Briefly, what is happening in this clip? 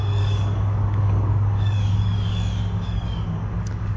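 Songbird singing repeated phrases of short downward-sliding whistled notes, over a steady low hum.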